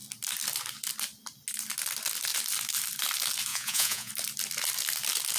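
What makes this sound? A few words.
plastic packaging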